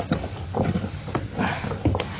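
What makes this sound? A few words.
handling noise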